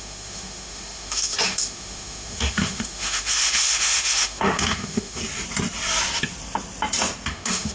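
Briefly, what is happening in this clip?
Spatula scraping and tapping against a nonstick frying pan while a pancake is lifted and turned: a run of short, irregular scrapes and knocks.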